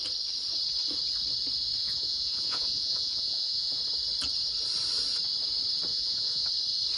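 Steady, high-pitched chirring of night insects, unbroken, with a few faint clicks and smacks of people eating rice and curry by hand.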